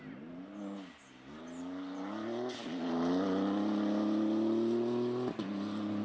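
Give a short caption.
Rally-raid car driven hard over rough grassland, its engine revs climbing and dropping again and again.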